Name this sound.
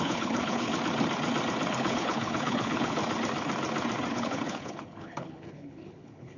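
sewing machine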